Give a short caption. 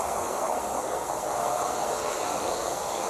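Steady, even rushing background noise outdoors, with no distinct events and no sound from the resting squirrel.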